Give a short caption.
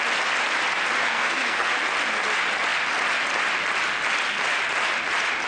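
An audience applauding steadily, a dense wash of many hands clapping.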